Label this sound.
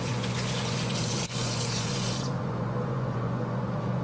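water tap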